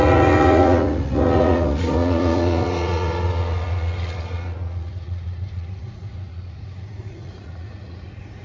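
Norfolk Southern diesel locomotive's multi-chime air horn sounding two long blasts for the grade crossing, over the heavy rumble of the diesel engines as the locomotives pass. The horn stops about four seconds in, leaving the quieter rolling rumble of double-stack container cars, which fades away.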